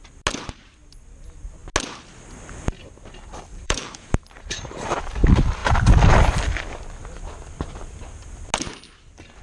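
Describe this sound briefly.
Pistol fired again and again: single shots and quick pairs, with strings of rapid shots late on, from the shooter's own position. Between the strings come stretches of rushing noise.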